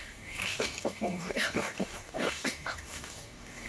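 Fennec fox giving a quick run of short, sharp calls, about seven in two seconds: one of its grumpy, annoyed vocalisations.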